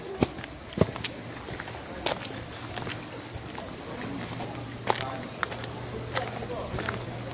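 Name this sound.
cicada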